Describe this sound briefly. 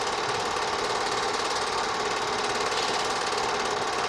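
Film projector running, its film-advance and shutter mechanism clattering in a fast, steady rattle.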